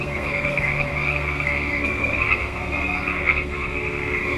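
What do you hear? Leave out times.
Frogs calling in a chorus: a dense, high trill that runs on without a break.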